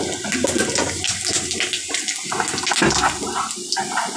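Whole cumin seeds sizzling in hot oil, with many irregular small crackles as they fry at the start of a spice tempering.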